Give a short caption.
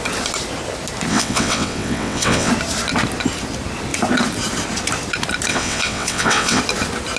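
Raw meatballs being dropped one at a time into a pot of water and chickpeas, with irregular light clinks of a spoon against the plate and the aluminium pot.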